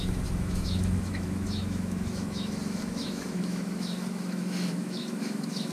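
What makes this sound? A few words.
ratchet wrench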